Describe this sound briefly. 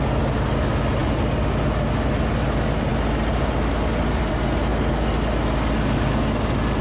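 John Deere ride-on lawn tractor running at a steady, even engine speed while mowing, with a faint high whine over the engine note.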